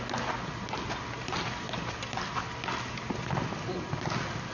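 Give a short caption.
A football being juggled on the feet and body.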